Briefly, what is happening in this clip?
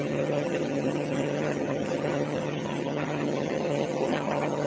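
Diesel engine of a JCB 3DX backhoe loader running steadily at a constant speed while the backhoe digs, with a few faint knocks.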